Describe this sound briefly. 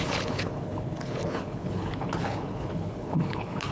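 A slice of home-baked pizza being bitten into and chewed, with scattered small crunching clicks over a steady low hum.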